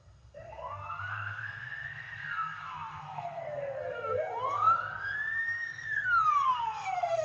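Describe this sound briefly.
Police car siren wailing.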